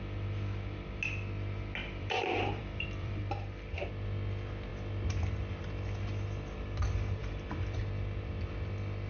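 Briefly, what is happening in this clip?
A metal spoon and fingers knocking against a stainless steel mixing bowl while raw fish pieces are rubbed with spices by hand.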